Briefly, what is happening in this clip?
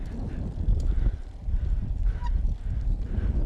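Wind rumbling on the action camera's microphone and tyres rolling on asphalt as a BMX-style bike is ridden.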